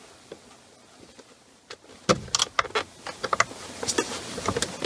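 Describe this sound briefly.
Handling noise from gloved hands working behind a steering wheel.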